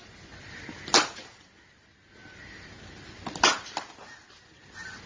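Cricket bat striking a leather ball twice, sharp cracks about two and a half seconds apart, each just after a softer knock.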